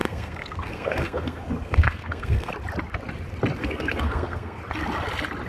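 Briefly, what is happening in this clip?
Paddle strokes splashing and dripping in the water beside a canoe, with irregular knocks and clatter on the hull and wind buffeting the microphone.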